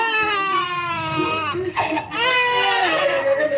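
Infant crying hard in two long wails, each falling in pitch, with a quick gasp for breath about two seconds in. This is the crying of a baby in pain from a fresh vaccination injection.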